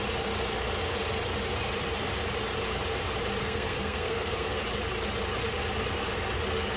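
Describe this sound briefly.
Vertical mill running steadily while grinding alkaline batteries, its shredded output and black-mass dust pouring into a collection drum.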